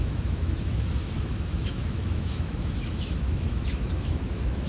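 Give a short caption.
Small birds chirping in short, scattered calls over a low, steady outdoor rumble.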